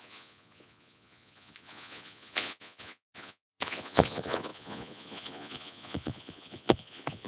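Irregular knocks and rustles from footsteps and from a handheld phone brushing through leafy plants and grass, with the sound cutting out completely twice a little after three seconds in.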